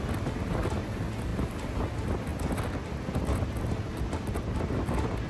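Gale-force mountain wind, gusting to about 70 mph, buffeting the microphone as a loud, unbroken rumble that swells and eases with the gusts.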